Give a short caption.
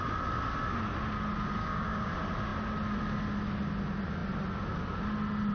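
Motorcycle engine running steadily at cruising speed under a dense rush of wind and road noise.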